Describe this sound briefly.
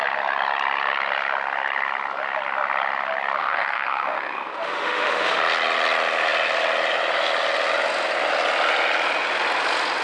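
Single-engine piston propeller aircraft running at high power, loud and steady with a low engine drone.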